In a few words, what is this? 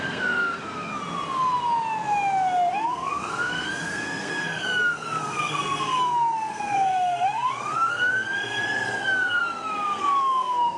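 siren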